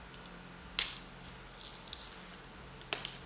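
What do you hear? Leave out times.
Hands unwrapping and handling a packed parcel: scattered light clicks and crinkling rustles.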